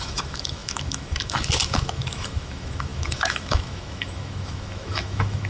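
Roosevelt elk right at the camera making a quick run of sharp crunching and snapping clicks, thickest from about one and a half to four seconds in, then thinning out as the elk moves off.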